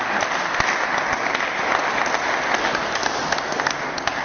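Audience applauding with many individual claps, dying away near the end.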